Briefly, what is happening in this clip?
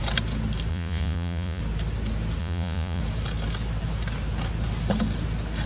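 Empty plastic water bottle crinkling and knocking as a baby monkey handles and mouths it, with light rustling of dry leaves, over a steady low hum.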